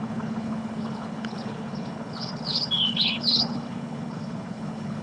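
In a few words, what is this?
bird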